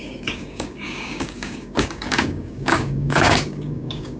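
Small picture cards clicking and rustling as a toddler picks them up and sets them down on a laminated activity page: a handful of light taps and clicks, the loudest about three and a half seconds in.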